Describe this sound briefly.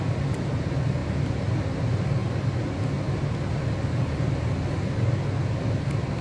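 Steady low-pitched background hum.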